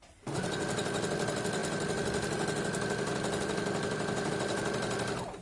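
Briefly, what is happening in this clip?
Brother FS-101 sewing machine stitching a seam at a steady speed.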